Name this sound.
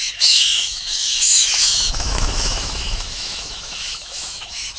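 starling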